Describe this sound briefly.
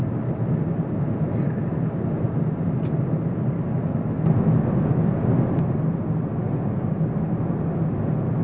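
Steady cabin noise of a Boeing 777-200ER in cruise: a low, even rush of airflow and engine sound.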